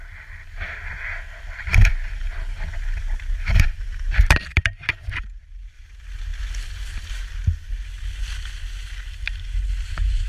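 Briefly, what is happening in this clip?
Skis hissing over packed snow with wind buffeting the action camera's microphone during a downhill run.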